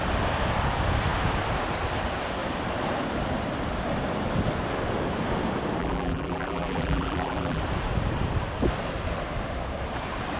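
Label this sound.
ocean waves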